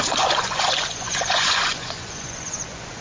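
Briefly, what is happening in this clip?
Shallow muddy water sloshing and splashing in scattered bursts as hands grope through it by hand for fish.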